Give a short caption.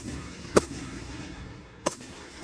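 An aerial fireworks display.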